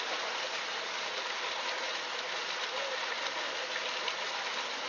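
Steady outdoor background noise: an even, continuous hiss with no distinct events.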